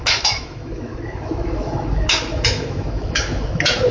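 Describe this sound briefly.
Hand and spoon mixing soaked lentil dumplings (dahi baray) into thick yogurt in a glass dish: about seven irregular squelches and slaps at uneven intervals, over a low handling rumble.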